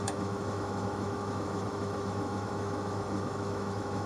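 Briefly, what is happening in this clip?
Steady low workshop hum, with three small sharp clicks as a micrometer is fitted and set against a steel boring bar.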